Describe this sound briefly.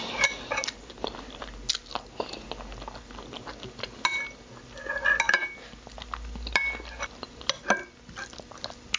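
A metal spoon clinking and scraping against bowls, with close-miked chewing, as a person eats pap (fermented corn porridge) and beans. The clicks come in scattered clusters rather than a steady rhythm.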